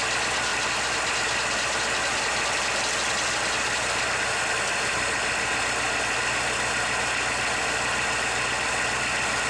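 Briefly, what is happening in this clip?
An engine idling steadily and evenly, with no change in speed.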